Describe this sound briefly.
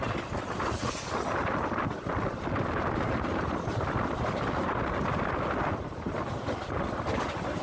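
Mumbai suburban local train running at speed, its wheels rumbling and rattling over the rails, heard from the open doorway.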